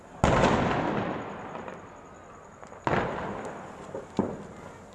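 Firecrackers going off: two loud bangs about two and a half seconds apart, each rolling away over a second or more, then a smaller sharp pop.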